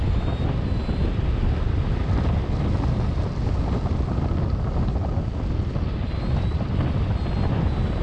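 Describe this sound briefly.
Steady rush of airflow buffeting the microphone of a camera flying with a paraglider, a deep, even roar with no engine tone.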